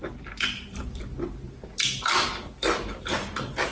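A person chewing a mouthful of food, close to the microphone: a series of short, separate chewing noises, the loudest about two seconds in.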